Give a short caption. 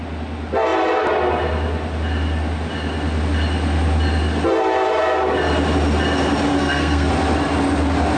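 EMD diesel locomotive approaching with its engine running under heavy rail noise. It sounds a multi-note air horn several times, with two long blasts early on and later a long, long, short, long sequence, the grade-crossing signal.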